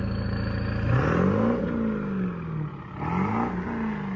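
7.3 L Powerstroke V8 turbo-diesel with a KC38R turbocharger pulling hard. The engine note climbs and eases off twice, and a faint high turbo whistle rises over it in the first second.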